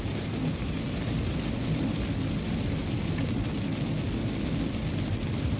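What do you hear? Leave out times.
Steady low rumble of a car driving on a wet road in rain, heard inside the cabin: tyre and engine noise with rain on the car.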